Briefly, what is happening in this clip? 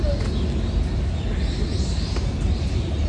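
Outdoor ambience.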